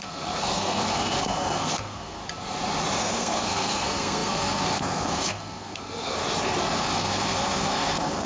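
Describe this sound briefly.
Semi-automatic flat-surface labeling machine running through repeated labeling cycles on plastic bags.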